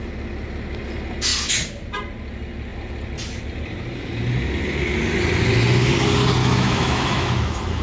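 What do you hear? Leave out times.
A New Flyer XD40 transit bus's Cummins ISL9 diesel idles at a stop.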